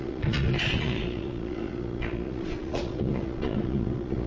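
Scattered clicks and knocks from handling the metal breaker panel cover and its screws: a quick cluster in the first second, a single one about two seconds in, and a pair past three seconds, over a steady low hum.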